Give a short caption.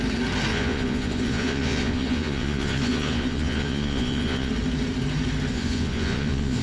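Datsun roadster race car's four-cylinder engine idling, heard from the cockpit.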